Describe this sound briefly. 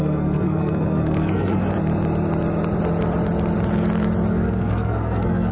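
Yamaha MT-07's 689 cc parallel-twin engine running under way, heard from the rider's seat without wind noise. Its pitch shifts up and down several times as revs change.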